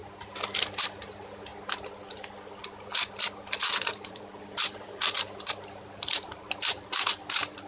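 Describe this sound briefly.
YuXin Blue 4x4 speedcube being turned fast by hand: quick runs of plastic clicking and clacking as the layers snap round, broken by brief pauses between sequences. A faint steady hum sits underneath.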